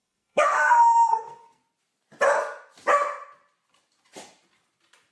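Beagle puppy barking at the window: first a drawn-out howling bark of about a second that falls in pitch at the end, then two short sharp barks and a fainter one after them.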